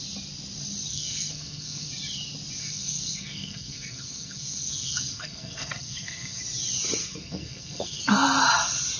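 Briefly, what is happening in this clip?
Insects chirping in a steady high chorus.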